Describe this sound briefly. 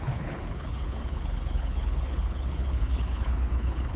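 XCMG XS143J vibratory road roller's Shanghai Diesel 114-series engine running steadily, a low even rumble with no change in pitch.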